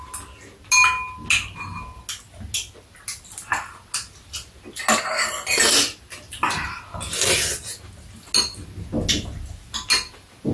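Metal spoons clinking and scraping against bowls, a couple of the clinks ringing briefly near the start, with slurping and chewing of soup between them.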